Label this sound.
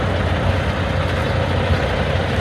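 truck engine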